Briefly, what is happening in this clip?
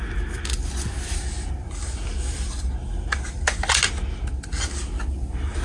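Sleeved trading cards being handled and set down on a desk: scattered light scrapes and clicks of plastic sleeves.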